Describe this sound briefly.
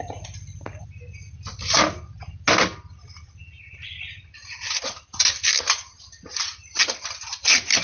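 Giant taro (maan kochu) corm being cut on a boti, the blade biting through the tough corm in sharp crunching cuts.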